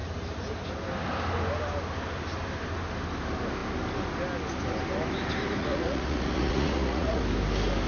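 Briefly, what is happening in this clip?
Indistinct background voices talking on and off over a steady low hum.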